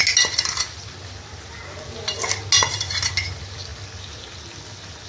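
Metal spoon scraping and clinking against a steel mixer-grinder jar and the pan as ground spice powder is tipped into a kadai of mutton, in short bursts near the start and again about three seconds in.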